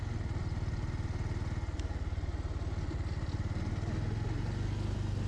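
Bajaj Pulsar's single-cylinder engine running steadily at low speed while the bike is ridden along a dirt track, with an even, fast pulsing note.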